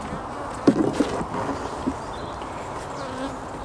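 Honeybees humming steadily around an opened hive, with a few short knocks of wooden hive parts about one and two seconds in as the super is prised off and lifted.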